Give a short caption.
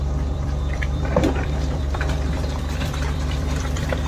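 Diesel engines of a JCB tracked excavator and a JCB backhoe loader running steadily while digging. Scattered sharp clanks and knocks come from the buckets striking rock and soil.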